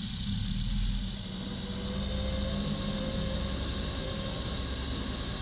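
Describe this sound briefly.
RC car's motor and rear wheels running flat out on a homemade roller dyno, driving the roller in a max-speed test.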